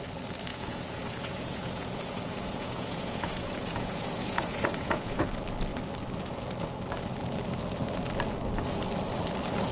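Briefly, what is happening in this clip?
Onions, tomatoes and garlic sizzling steadily in butter in a frying pan, stirred with a wooden spoon, with scattered small scrapes and clicks.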